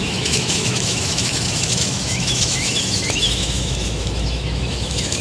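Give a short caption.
Small dogs play-fighting on grass and dry leaves: scattered scuffs and rustles with occasional short dog noises.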